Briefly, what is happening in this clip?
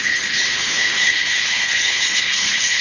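Battery-powered Trackmaster toy train engine running along plastic track, its small electric motor giving a steady high whine over the rattle of the wheels.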